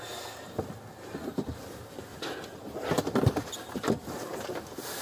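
Scuffling as a person is pushed across the back seat of a police car: fabric rustling and dragging, with scattered knocks against the seat and car interior, busiest about halfway through.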